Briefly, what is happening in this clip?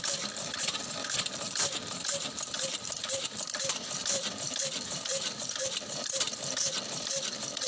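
An 18 hp desi-built horizontal stationary diesel engine of Ruston Hornsby pattern, running steadily with its flywheel turning, at a fast, even beat.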